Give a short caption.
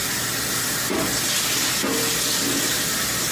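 Steady hiss with three light clinks of spoons against each other and the pan.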